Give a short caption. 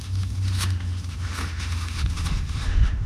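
Large squash leaves rustling and crackling faintly as they are handled, over a steady low rumble.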